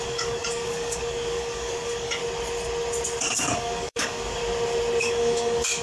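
A wooden spatula stirs thick daal in an aluminium pressure cooker, with a few knocks and clinks against the pot, over a steady hum. After a brief break near the middle there is another short cluster of metal clinks around the closed cooker.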